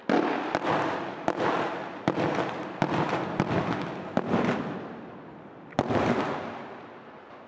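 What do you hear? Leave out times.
Aerial fireworks display: shells bursting overhead in a dense, rapid run of bangs and crackling, which swells and dies away in waves.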